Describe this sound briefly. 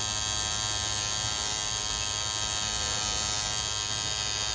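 Tattoo machine buzzing steadily while its needle works over the skin.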